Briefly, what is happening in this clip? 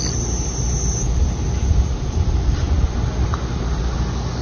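A chorus of midsummer cicadas buzzing steadily at a high pitch.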